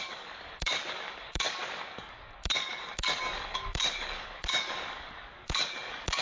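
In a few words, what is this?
gunshots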